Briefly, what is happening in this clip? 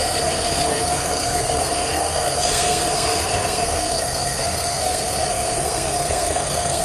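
Insects chirping in a steady, rhythmic trill over a low, steady rumble from a pair of diesel locomotives moving slowly.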